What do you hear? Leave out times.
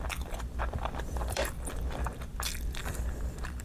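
Close-miked mukbang eating: wet chewing and smacking, with biting and crunching into curried meat on the bone. Sharp clicks are scattered throughout, a few of them louder, over a steady low hum.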